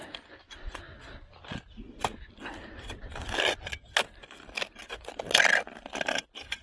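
Steel spade driven into gravelly soil: a series of scrapes and crunches as the blade grinds against stones, loudest about three and a half and five and a half seconds in. The gravel makes the spade hard to push in.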